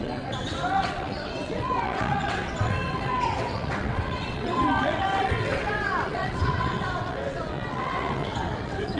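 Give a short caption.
A basketball being dribbled on a hardwood gym floor, with sneakers squeaking in short chirps as players cut and stop, over a murmur of voices from the crowd.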